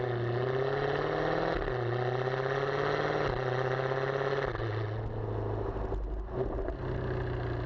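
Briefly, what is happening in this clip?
Jaguar F-Type V8S's supercharged 5.0-litre V8 heard at the tailpipes with the active exhaust baffles open, its revs rising and falling repeatedly while driving.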